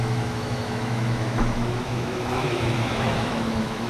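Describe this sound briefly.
Vacuum cleaner running steadily, a motor hum with a rush of air, its pitch shifting a little now and then.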